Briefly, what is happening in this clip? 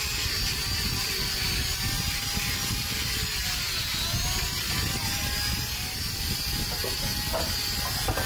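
Sandpaper held by hand against a wooden clock disc spinning on a lathe: a steady rasping rub over the lathe's running. It is broken by a few brief gaps.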